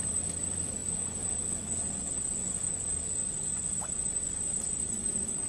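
Steady low rush of a fast-flowing flooded river, with a continuous high-pitched tone over it and a faint short rising chirp about three and a half seconds in.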